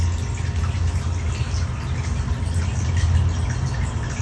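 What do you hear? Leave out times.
Aquarium filtration running: water trickling with small drips over a steady low hum.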